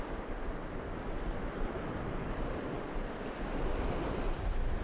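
Small surf waves breaking and washing up onto a sandy beach, with wind buffeting the microphone.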